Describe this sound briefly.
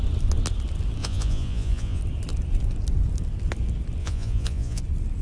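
Open wood fire with burning pine cones crackling: irregular sharp pops and snaps over a steady low rumble and faint hiss of the flames.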